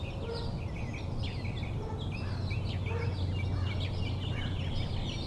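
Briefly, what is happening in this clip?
Outdoor park ambience: many small birds chirping and twittering over a low steady rumble.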